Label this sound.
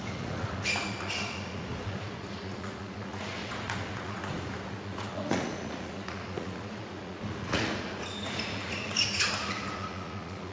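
table tennis ball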